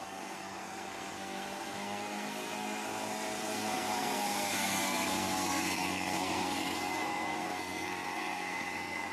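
Small engine of a children's mini quad bike running at steady speed as it comes closer, passes by about five to six seconds in, then moves away, growing louder and then fading with a slight drop in pitch.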